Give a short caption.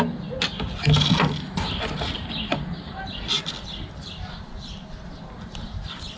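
Irregular taps and knocks of objects being picked up and set down on a tabletop, with light plastic clicking and rubbing as clear plastic tubing is handled and pushed onto the outlet of a small plastic mini water pump.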